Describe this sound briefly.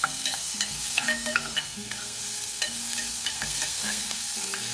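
Chopped onions sizzling in hot oil in a pressure cooker.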